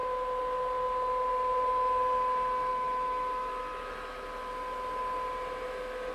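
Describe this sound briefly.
Fanuc RoboDrill α-T14iA vertical machining center running under power, giving a steady whine with a couple of clear tones.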